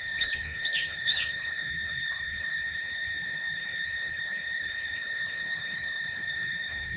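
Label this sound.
birds and insects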